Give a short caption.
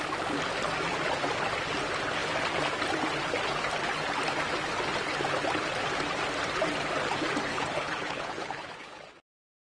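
Small mountain stream running over stepped rocks and little cascades: a steady rush of babbling, splashing water.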